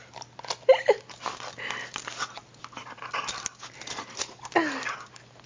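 Yellow Labrador retriever playing with and mouthing a rubber chew toy: irregular clicks and rustles from its mouth, the toy and its collar tags, with two short falling whines, about a second in and near five seconds in.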